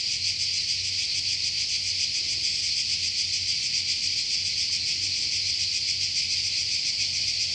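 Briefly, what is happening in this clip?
Chorus of cicadas singing continuously in pine woodland: a dense, steady, high-pitched buzzing drone that never pauses or changes.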